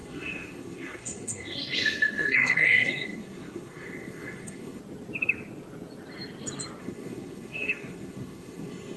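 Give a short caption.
Dawn birdsong from several birds in forest.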